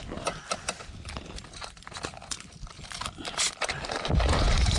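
Small wood cooking fire crackling under a pot, with scattered sharp pops. Near the end comes a louder rushing noise with a low rumble.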